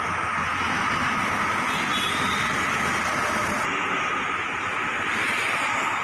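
Steady outdoor street traffic noise: a constant hum of passing road vehicles with no distinct events.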